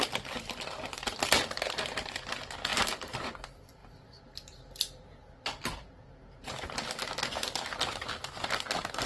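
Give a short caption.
Thin clear plastic bag crinkling in quick crackling clicks as it is opened and the plastic model kit's sprue frames are slid out.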